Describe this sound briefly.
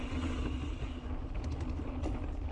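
Mountain bike riding on a dirt trail heard from a bike- or rider-mounted action camera: steady wind buffeting on the microphone over the rumble and hum of the tyres rolling along the trail.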